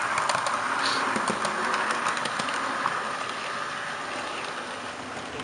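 HO-scale model electric train running past on its track: a steady whirring with rapid clicks from the wheels, fading as it moves away.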